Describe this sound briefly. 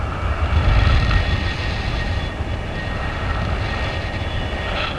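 Paragliding variometer sounding a high tone that comes and goes, the audible sign of the glider climbing in lift, over wind rushing past the microphone.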